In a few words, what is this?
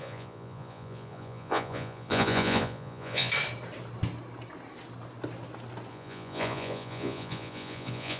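pot and spoon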